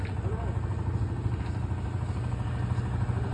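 Steady low mechanical rumble, with faint voices talking in the background.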